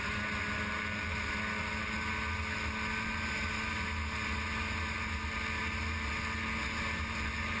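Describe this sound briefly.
Racing outboard motor on a stock hydroplane running flat out.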